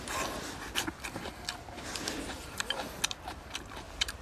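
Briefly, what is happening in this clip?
Food being chewed: irregular soft mouth clicks and bites one after another.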